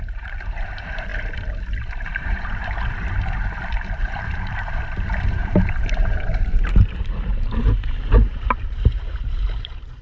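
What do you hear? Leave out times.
Water sloshing and gurgling over a steady low rumble, with scattered sharp knocks.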